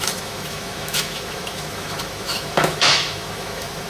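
A kitchen knife knocking twice on a wooden cutting board about two and a half seconds in, the second knock trailing into a short scrape, after a couple of faint clicks. A steady low hum runs underneath.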